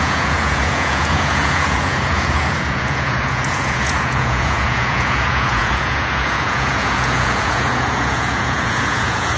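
Steady background road traffic noise, an even rush with a low hum beneath it.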